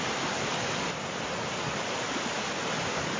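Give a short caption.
Steady rush of whitewater pouring through a river standing wave.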